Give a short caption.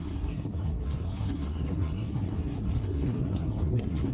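Car driving along a rough, narrow asphalt road, heard from inside the cabin: a steady low rumble of engine and tyres on the road surface, with a few faint ticks and rattles.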